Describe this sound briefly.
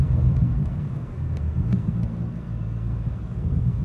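Car engine and road noise heard inside a moving car's cabin.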